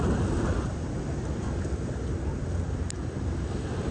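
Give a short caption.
Wind buffeting the microphone over the rush of open ocean and breaking surf, a heavy rumbling noise that swells and changes abruptly at several points.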